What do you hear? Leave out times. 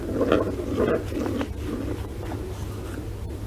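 Plastic draw balls rattling and rubbing against each other and a clear bowl as they are stirred and one is taken out.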